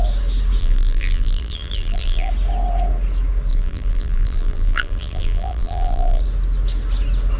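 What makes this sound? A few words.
birds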